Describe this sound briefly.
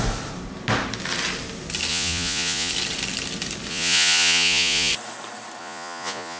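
Bench grinder wire wheel whirring down.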